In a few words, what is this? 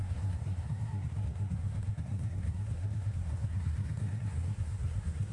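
motorcycle engine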